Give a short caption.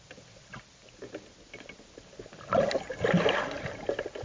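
Muffled underwater sound through a camera mounted on a speargun.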